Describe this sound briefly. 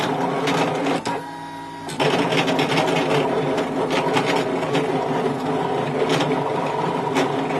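Brother ScanNCut cutting machine at work: its motors whir as the blade carriage and rollers move, cutting out a sheet of stickers.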